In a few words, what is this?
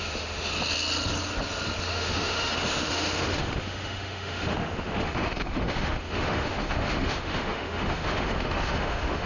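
wheel loader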